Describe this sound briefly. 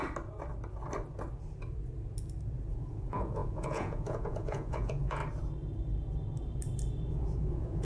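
Scattered metallic clicks and clinks of a copier drum unit's metal frame and a hand tool being handled, over a steady low hum.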